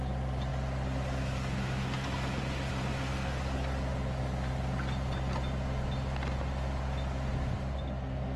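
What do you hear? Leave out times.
Small diesel engine of a 6,000 lb mini excavator running at a steady high speed while the machine digs, with a few short swells of hiss from the hydraulics working under load.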